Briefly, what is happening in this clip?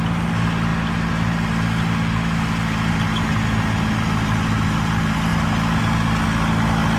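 An engine running steadily at idle.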